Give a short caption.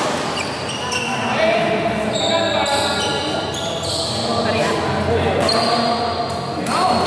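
Badminton rally in a large indoor hall: sharp, irregular smacks of rackets striking the shuttlecock. Onlookers talk and call out throughout.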